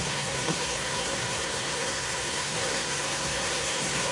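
Canned tuna, onion and garlic sizzling steadily in oil in a stainless steel pot, with a few light scrapes of a wooden spatula stirring in the first second or so.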